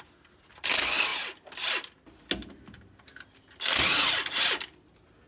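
DeWalt cordless impact wrench hammering in short bursts, loosening the bolts of a tractor's hydraulic pump bracket: a burst of about a second, a shorter one right after, and another of about a second near the end.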